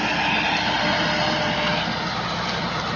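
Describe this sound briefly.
Massey Ferguson 385 tractor's four-cylinder diesel engine running steadily under heavy load, pulling a fully laden trolley out of a field.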